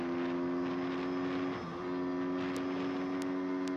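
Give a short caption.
Pit bike's YX160 single-cylinder four-stroke engine running hard at high, steady revs on a top-speed run.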